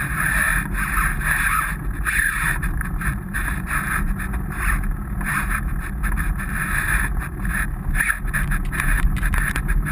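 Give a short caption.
Steady wind and road rumble on the microphone of a bicycle-mounted camera while riding, with frequent small rattles and knocks from the bike.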